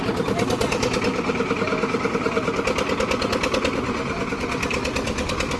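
Engine of a lift-type concrete mixer machine running steadily, with a rapid, even pulsing.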